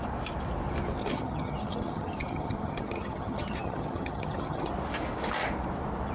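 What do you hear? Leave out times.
Plastic doorbell button being handled and pressed into place against a wooden door frame: a few faint clicks and taps.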